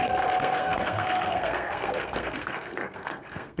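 Studio audience applauding, with one long held cheer over the first two seconds; the clapping thins out and dies away near the end.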